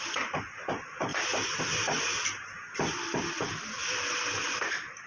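Industrial sewing machine stitching leather glove pieces: a steady motor hiss broken by irregular clicks and knocks as the machine runs in short spurts.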